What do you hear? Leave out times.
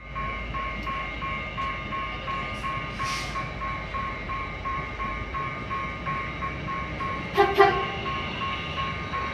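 Level-crossing warning bell ringing in a steady repeating pulse while a commuter train runs over the crossing.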